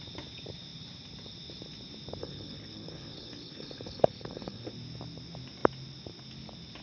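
Crickets chirping in a steady, continuous high chorus, with scattered small clicks and two sharper clicks about a second and a half apart near the middle.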